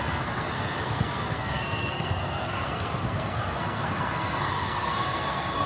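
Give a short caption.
Steady din of a large volleyball tournament hall: many people talking at once across the courts, with a few scattered ball bounces.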